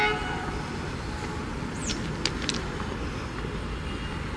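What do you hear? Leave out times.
ALCO WDM3A diesel locomotive (ALCO 251 V16 engine) approaching from a distance.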